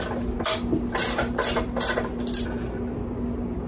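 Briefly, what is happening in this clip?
Hand tools clinking and rasping against the Mercury 150 outboard's aluminium midsection as its bolts are worked loose.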